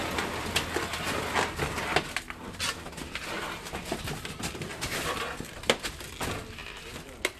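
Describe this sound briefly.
A wheeled truck chassis being rolled and shoved about on a steel car trailer: a continuous rolling, scraping rumble with scattered knocks and metal clanks.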